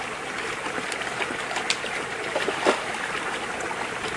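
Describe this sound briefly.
Water rushing over rocks in a boulder-strewn stream.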